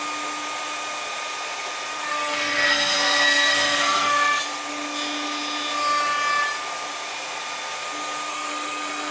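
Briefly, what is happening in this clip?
Plunge router with a dovetail bit running at steady speed, growing louder in three spells as the bit cuts dovetail tails in a wooden board.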